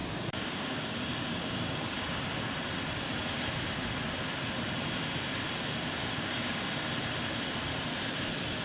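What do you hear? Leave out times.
Medical helicopter with a shrouded (Fenestron) tail rotor, its turbines and rotors running steadily.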